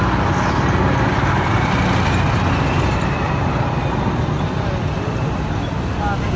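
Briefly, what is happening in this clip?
Steady road traffic noise with a low engine rumble, with bystanders talking over it.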